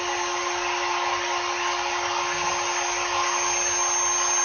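CNC mill spindle running steadily, a high whine over a hiss, as a 0.77 mm carbide cutter peck-drills a 0.8 mm pinpoint gate hole.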